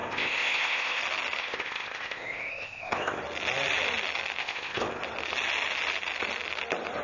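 A string of firecrackers bursting in a rapid, continuous crackle, with a brief whistle gliding up and down about two seconds in.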